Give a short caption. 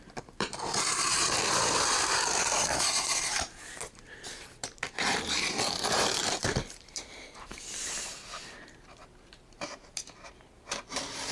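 Box cutter slitting the packing tape on a large cardboard box, in several long stretches of tearing and scraping, with knocks and rustles of cardboard as the flaps are pulled open.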